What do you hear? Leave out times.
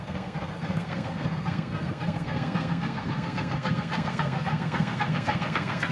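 Steam locomotive hauling a train of passenger coaches past: a steady rush of exhaust and the clatter of wheels over the rails, growing louder as it nears.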